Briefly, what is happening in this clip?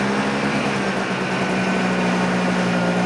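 Snowmobile engine running steadily while riding along a snow trail.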